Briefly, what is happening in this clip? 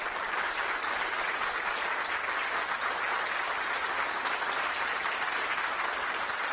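Audience applauding, a dense, steady clapping that keeps an even level throughout.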